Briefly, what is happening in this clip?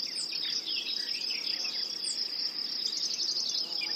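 Steady, high-pitched insect trilling, typical of crickets, with many short high chirps scattered over it.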